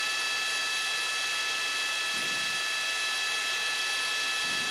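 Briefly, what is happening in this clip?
Steady hiss with several fixed high-pitched tones: helicopter cabin noise picked up through the reporter's headset microphone.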